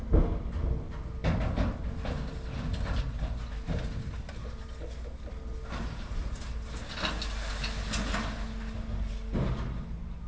Maribor, Tezno, Ledina - scrapyard
scrapyard ambience, big machines are moving tons of metal
(SD702, DPA4060)